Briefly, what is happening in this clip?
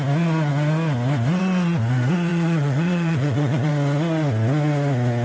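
Chainsaw on an Alaskan chainsaw mill.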